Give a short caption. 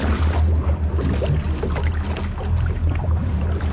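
Twin Mercury Verado V8 outboards idling, a low steady hum, with small water slaps and knocks against the hull.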